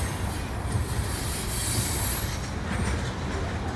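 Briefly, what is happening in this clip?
CN freight train cars (hoppers, tank cars and boxcars) rolling past: a steady low rumble of steel wheels on rail.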